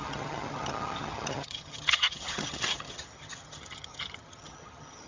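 Steady rushing outdoor noise that cuts off sharply about one and a half seconds in. After it comes a quieter hush with a few short clicks and rustles as a golfer settles over the ball with his driver.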